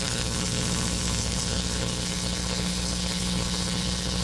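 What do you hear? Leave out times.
Steady electrical mains hum, a loud buzz with many overtones at an unchanging level, in the audio feed.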